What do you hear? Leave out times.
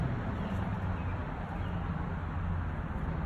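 Low hum of motor vehicles, swelling and shifting in pitch a few times, over steady outdoor background noise.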